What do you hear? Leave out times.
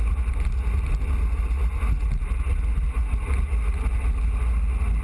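Steady wind rumble and buffeting on the microphone of a GoPro mounted on a road bike's handlebars while descending, a loud deep rumble with a hiss above it.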